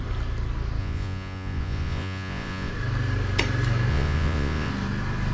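A low, steady engine hum that grows a little louder about two and a half seconds in, with a single sharp clink of a metal spoon on a plate a little after the middle.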